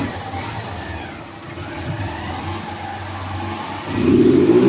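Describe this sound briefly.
Honda CG 160 single-cylinder four-stroke, bored out with a 190 kit and on its stock exhaust, running in gear on a roller dynamometer. It runs steadily at part throttle.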